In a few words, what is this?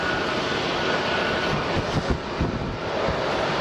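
jet engine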